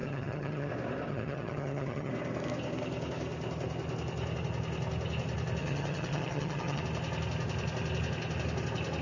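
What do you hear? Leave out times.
LG washer-dryer combo spinning up fast, with the drum and motor giving a steady mechanical hum and vibration rumble. The load is not yet running smoothly.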